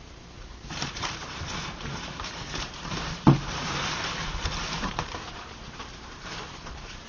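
Plastic air-pillow packing rustling as it is handled and pulled out of a cardboard box, with many small clicks, a sharp knock about three seconds in that is the loudest sound, and another click near the end.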